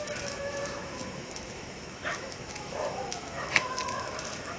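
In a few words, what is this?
crystal beads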